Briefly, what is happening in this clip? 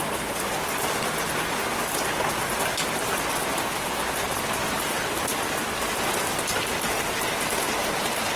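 Steady rain falling on a wet flat roof and balcony ledge, an even hiss with scattered sharper drop taps.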